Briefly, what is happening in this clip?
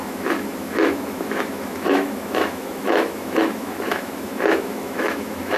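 Dry edible clay being bitten and chewed right at a clip-on microphone.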